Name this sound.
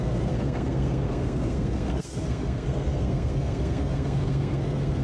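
diesel train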